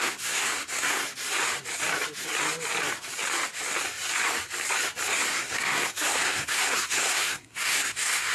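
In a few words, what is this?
floor polisher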